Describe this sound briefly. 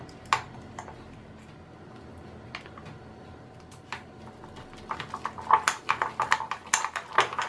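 Spoon mixing gram flour and spinach purée into a batter in a glass bowl.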